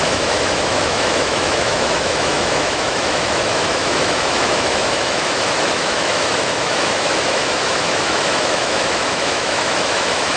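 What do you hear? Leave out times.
Flood-swollen river water crashing down rapids and a waterfall, a steady loud rushing noise with no letup.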